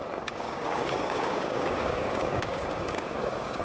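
Skateboard wheels rolling on smooth concrete: a steady rolling noise with a few light clicks.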